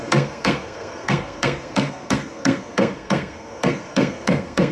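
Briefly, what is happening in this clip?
Claw hammer driving nails into a wooden plank panel.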